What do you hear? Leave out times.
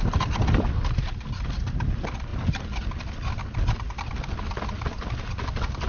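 KingSong S22 electric unicycle riding down a dirt mountain-bike trail: an uneven run of knocks and rattles from the tyre and suspension going over the ground, over a heavy low rumble.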